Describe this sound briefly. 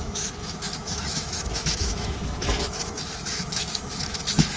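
Footsteps in snow.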